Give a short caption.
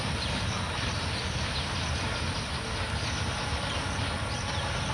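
Bangladesh Railway BTO oil tank freight train running away on the track, its wheels rumbling on the rails and slowly fading.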